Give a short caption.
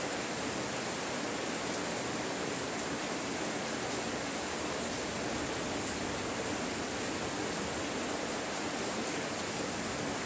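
Rain falling steadily as an even, continuous hiss.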